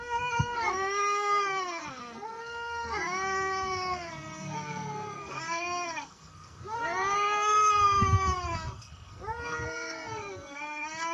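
Domestic cat yowling in long, drawn-out wails one after another, each rising then falling in pitch: the threat call of a cat squaring up to another cat for a fight.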